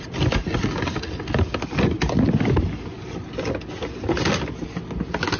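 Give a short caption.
Handling noise over a bowl of flour.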